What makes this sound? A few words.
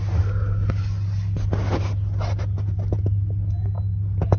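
hum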